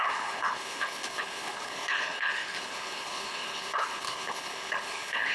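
Metal offset spatula clicking against a glass baking dish as it cuts down through a chilled whipped-cream pudding: about ten light, sharp, irregularly spaced clicks, the loudest a quarter of half a second in.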